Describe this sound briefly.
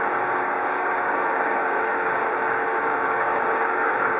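Power drill running steadily at speed, spinning a plastic arrow nock in its chuck against sandpaper held around it to sand the nock down.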